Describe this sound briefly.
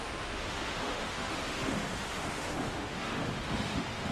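Muddy flash-flood water rushing across a dirt road, a steady loud rush of runoff from a heavy downpour.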